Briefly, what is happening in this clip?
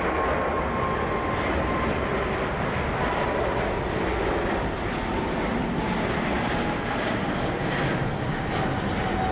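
Boeing 777-200LR's two GE90 turbofans at takeoff thrust during the takeoff roll: a loud, steady jet rumble, with a whine that slowly falls in pitch as the airliner passes and moves away.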